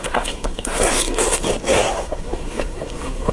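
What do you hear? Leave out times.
A person biting and chewing whole shell-on shrimp: irregular crackly crunches of shell and chewing, close to a lapel microphone, with a few louder crunches scattered through.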